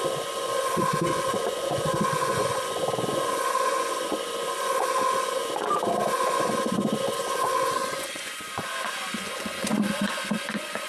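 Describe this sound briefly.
A steady hum with two tones, pulsing in a regular rhythm, under scattered clicks and knocks from hands working on parts in a car's wheel well.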